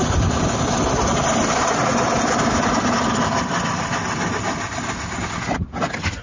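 A vehicle passing, its rushing noise swelling and then slowly fading over about six seconds. Near the end, a few sharp snaps as a plastic part is cut with hand cutters.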